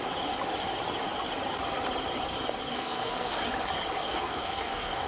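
Steady insect chorus from the riverside vegetation: a continuous high-pitched trill that holds even throughout.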